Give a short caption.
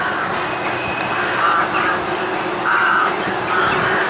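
Crows cawing.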